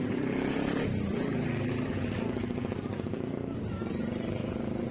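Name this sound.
street traffic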